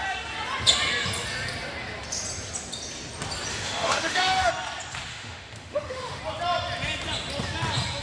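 Basketball game sounds in a gym: a ball bouncing on the hardwood court and players' feet moving, under scattered shouts and voices of players and spectators echoing in the hall.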